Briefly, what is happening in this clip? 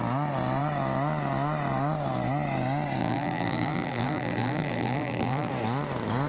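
Petrol two-stroke chainsaw running under load as it cuts lengthwise along a log, its engine note wavering as it works.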